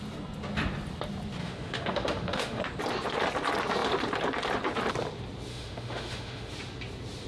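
Plastic sauce bags crinkling and clicking as thick sauce is squeezed out into a steel wok and stock pot, a busy run of sharp clicks and rustling that stops about four and a half seconds in, leaving a low steady kitchen hum.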